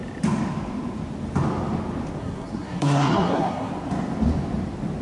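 Wallyball being struck and rebounding in a rally: four sharp smacks of the ball, each with a short echo off the enclosed court's walls. The loudest comes about three seconds in.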